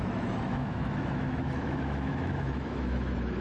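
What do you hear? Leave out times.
Street traffic.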